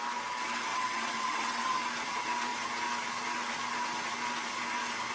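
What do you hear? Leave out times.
Electric stand mixer running, its beater working through thick cream cheese cheesecake batter.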